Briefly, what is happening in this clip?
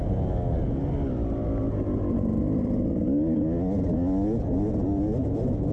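Yamaha YZ250 two-stroke dirt bike engine under hard riding, its revs rising and falling again and again as the rider works the throttle through the gears, heard close-up from a camera mounted on the bike over a steady loud rumble.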